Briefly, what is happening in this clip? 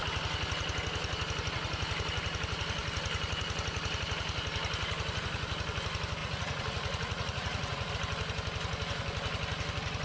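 Kubota two-wheel hand tractor's single-cylinder diesel engine running steadily under load with a fast, even firing beat as its cage wheels work through paddy mud.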